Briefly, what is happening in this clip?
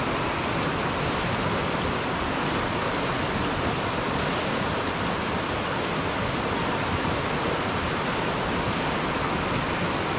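River rapids: clear water running fast over and around boulders in shallow white water, a steady, even rush of water close by.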